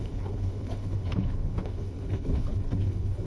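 Steady low rumble of a moving Amtrak passenger train heard from inside the car, with a few faint clicks.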